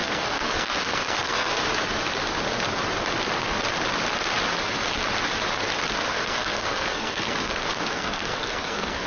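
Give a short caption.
Steady rain falling.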